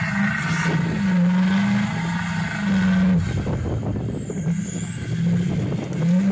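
Lifted Ford Super Duty pickup's engine running under load in the mud, its note rising and falling again and again as the throttle is worked and the tyres spin.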